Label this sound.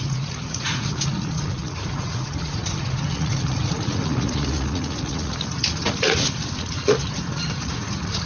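cooking pan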